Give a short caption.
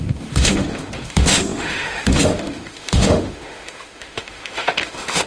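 SOG VoodooHawk tomahawk chopping into a door.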